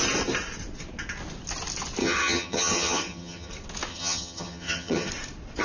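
A hand scooping dry potting soil in a stainless steel bowl, the soil and fingers scraping against the metal in several short gritty bursts, the loudest about two seconds in.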